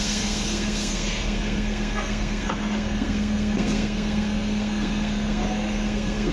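Steady low mechanical hum over even background noise, with a few faint knocks.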